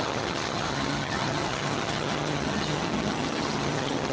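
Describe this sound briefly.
Small waves washing up and draining back over shallow water at a sandy shoreline, close to the microphone, with some wind on the microphone.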